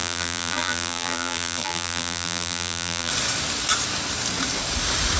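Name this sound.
frying potatoes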